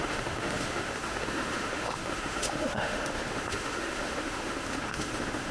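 Muddy storm runoff flowing fast past a pile of stones in a farm channel, a steady rush of water, with a few sharp knocks.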